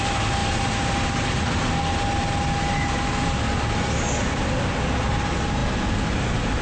Cl., Medellín, El Poblado, Medellín, Antioquia, Colombia - Entre dos unidades
Se aprecian los sonidos de los vehículos que suben y bajan la loma
además de los pasos de algunas personas y algunas voces.
1 September 2022, ~06:00